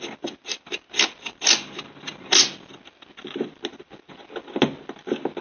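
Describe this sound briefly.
Irregular light clicks and knocks of a Homelite 150 chainsaw's plastic recoil starter housing and coiled recoil spring being handled against a wooden bench as the spring is slid out of its holder to expand into the housing.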